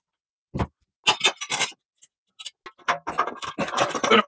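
Short clicks, knocks and scrapes of e-bike parts being handled and fitted during assembly. A few scattered ones at first, then a denser run over the last second and a half.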